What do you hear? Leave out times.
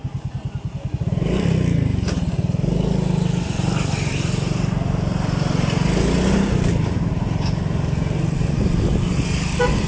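Motorcycle engine running while riding, picked up by a phone mounted on the handlebars.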